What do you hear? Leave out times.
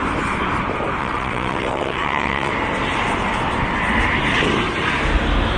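Steady outdoor engine roar that slowly grows louder.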